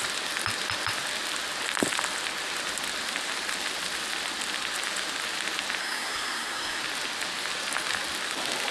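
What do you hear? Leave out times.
Small wood cooking fire crackling, with sharp irregular pops over a low hiss.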